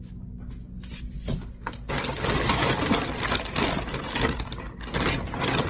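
Rustling and crinkling from yarn being handled and rummaged for: a few light handling clicks at first, then dense, continuous rustling from about one and a half seconds in.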